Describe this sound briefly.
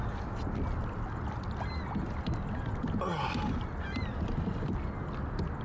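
Water lapping against a fishing kayak's hull, with knocks and rustles as the rod and gear are handled.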